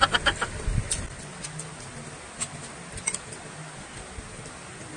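Eating sounds up close: a quick run of clicks in the first second, then scattered soft mouth and utensil clicks from chewing.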